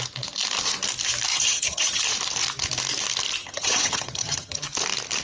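Foil wrapper of a Topps baseball card pack being torn open and crinkled by hand: a dense, continuous crackling.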